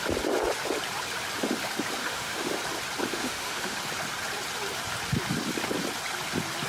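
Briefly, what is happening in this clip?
Shallow, stony mountain river running steadily over gravel.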